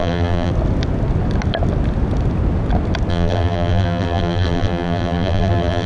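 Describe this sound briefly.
Underwater ambience.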